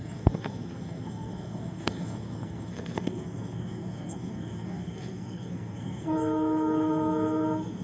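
Locomotive horn of an approaching train, heard at a distance: one steady blast of about a second and a half near the end. Insects chirp faintly and evenly underneath.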